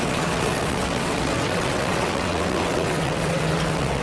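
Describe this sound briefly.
1956 Ford tractor's four-cylinder engine running while the tractor is driven at low speed.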